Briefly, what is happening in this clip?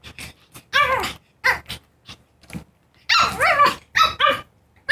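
Pug puppy barking: about a dozen short, high-pitched yaps in quick runs.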